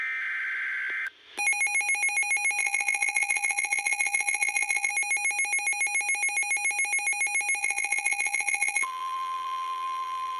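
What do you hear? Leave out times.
Severe thunderstorm warning coming in on a Midland weather radio's speaker.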